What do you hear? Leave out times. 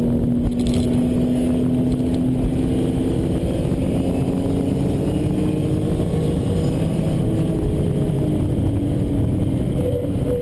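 BMW E46 M3's 3.2-litre straight-six engine running hard under load, heard from inside the cabin, its pitch climbing and falling repeatedly over steady tyre and road noise.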